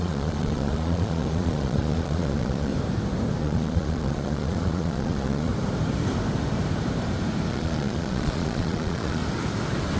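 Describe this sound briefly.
Ocean surf washing up a beach: breaking waves and foam rushing in as a steady wash of noise, with a couple of slightly louder surges. Wind buffets the microphone.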